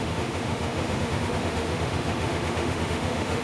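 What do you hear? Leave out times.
Stationary engine driving a homemade band sawmill, running steadily.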